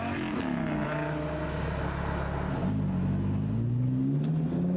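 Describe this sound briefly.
Supercar engines revving hard as several cars accelerate away one after another, the engine note climbing and dropping again and again as the drivers rev and shift gears.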